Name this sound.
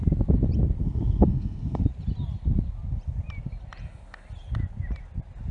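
wind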